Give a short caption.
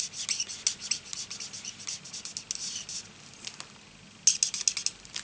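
Felt tip of a Stampin' Blends alcohol marker scratching across cardstock in bursts of quick short strokes, with short pauses between the bursts, as small areas are coloured in.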